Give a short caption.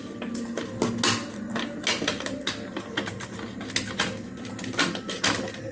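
Irregular light clicks and taps of a plastic switch board and wiring being handled and set down on a wooden table.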